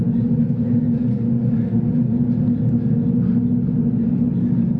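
Loud, steady low drone of several held tones over a low rumble, with no beat, from the sound score of a dance performance.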